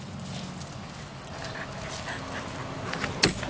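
A dog panting as it moves about on a concrete floor, with scattered light clicks over a steady low hum and one sharp knock about three seconds in.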